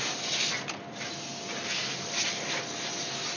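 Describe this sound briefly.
Steady foundry machinery noise with scattered clicks.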